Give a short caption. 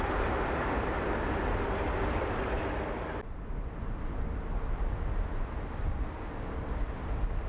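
A British Airways Airbus A380's Rolls-Royce Trent 900 engines running as it taxis.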